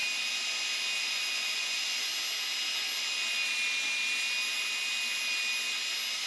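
Cordless drill running with a steady high-pitched motor whine as it bores a 5/64-inch pilot hole into a wooden rifle stock. It spins up right at the start, and its pitch sags slightly partway through.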